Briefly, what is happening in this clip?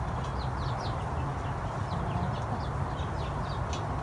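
Chickens clucking softly over a steady low background rumble.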